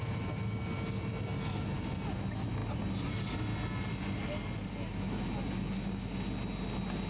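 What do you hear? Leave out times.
Steady low rumble of a passenger train running, heard from inside the coach.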